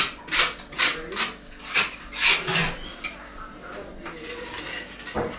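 Rhythmic scraping strokes across the top of a brick stove, about two a second, dying away about two and a half seconds in.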